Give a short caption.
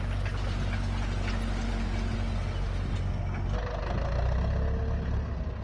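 Diesel farm tractor engines running steadily while pulling meadow harrows across grassland. The engine note changes abruptly a few times, and there are scattered clicks and rattles.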